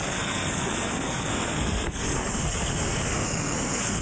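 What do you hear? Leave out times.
Whitewater kayaking water sounds.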